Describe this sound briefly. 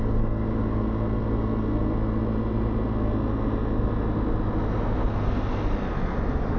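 Motorcycle engine heard from the saddle: its pitch rises and falls a few times early on.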